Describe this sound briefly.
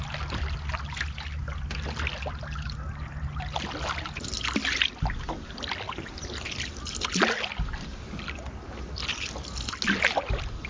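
Canoe paddle strokes in calm water beside the hull.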